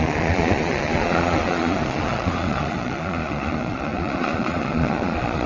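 Small sea waves breaking and washing up a sandy beach, a steady hiss of surf that swells a little about a second in, with wind buffeting the microphone as a low, fluttering rumble underneath.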